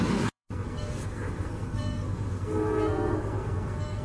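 Loud train rumble that cuts off abruptly about half a second in, then a quieter steady rumble of a CSX freight train with the locomotive's multi-note air horn sounding one short blast of about a second past the middle.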